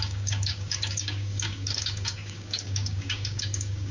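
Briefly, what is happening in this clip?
Cooking oil heating in a kadai on the stove, crackling and sizzling with many small sharp pops, over a low steady hum.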